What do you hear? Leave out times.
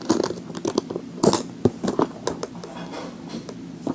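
A lidded box with a metal hasp latch being handled and opened: a scatter of sharp clicks, knocks and scratching.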